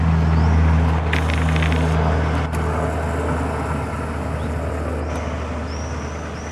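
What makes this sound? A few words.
light aircraft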